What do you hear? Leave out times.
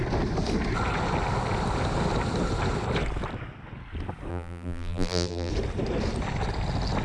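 Kiteboard skimming over choppy water: water rushing and spray slapping against the board, with many short sharp hits, under heavy wind noise buffeting the microphone.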